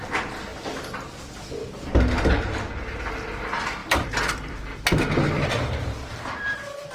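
A heavy front door's lock and handle being worked open: sharp clacks about two, four and five seconds in, the first and last followed by a low thud as the door is pushed.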